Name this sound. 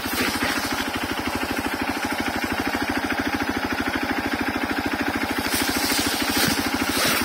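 motorcycle engine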